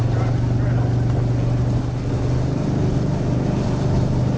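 Utility vehicle (Mule side-by-side) engine running at a steady speed while driving, a constant low drone with no change in pitch.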